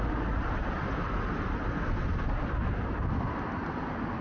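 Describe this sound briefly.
City street traffic noise.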